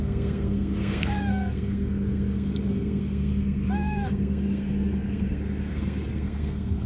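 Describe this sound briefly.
Baby macaque calls.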